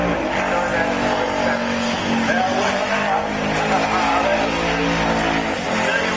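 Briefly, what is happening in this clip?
Burnout car's blown V8 held at high revs.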